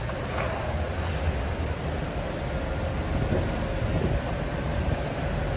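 Heavy rain pouring down, heard through an open truck-cab window as a steady hiss, over the low rumble of the truck's diesel engine running.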